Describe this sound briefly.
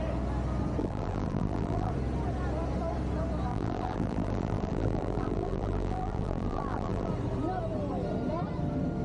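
Ride truck's engine running steadily as the carriage drives slowly.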